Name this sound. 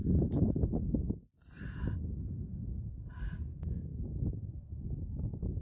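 wind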